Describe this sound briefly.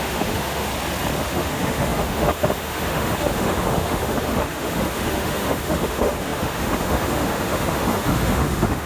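Motor scooter engine idling while stopped in city traffic.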